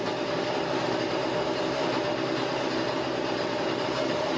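Husqvarna 235 chainsaw's two-stroke engine idling steadily, its pitch holding level.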